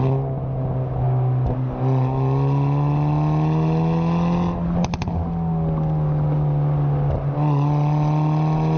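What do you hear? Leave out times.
Hyundai Veloster N's stock exhaust on its 2.0-litre turbocharged four-cylinder, heard from the rear of the moving car: the engine note climbs steadily under acceleration, drops sharply at each gear change, and eases back off throttle. Brief sharp cracks come at several of the shifts.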